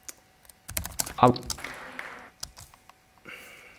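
Computer keyboard keys being typed: a few quick clicks about a second in, and another short run near the three-second mark.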